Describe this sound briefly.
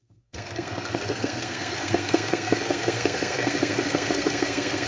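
Sewing machine doing hand-guided free-motion embroidery, the fabric moved slowly by hand to lay dense satin stitches.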